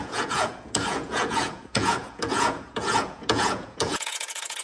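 Flat hand file rasping across the end of a steel steering spindle shaft on a John Deere D120 lawn tractor, about two strokes a second, turning into a steadier, thinner rasp near the end. The shaft is being shortened so an E-clip can fit above a newly added thrust needle bearing.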